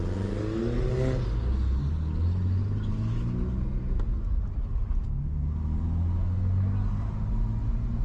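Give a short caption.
Car engines and exhausts heard from inside the cabin of a BMW E46 325i while following a loud Audi S3: steady engine and road noise.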